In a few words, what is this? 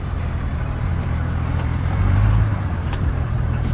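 4x4 engine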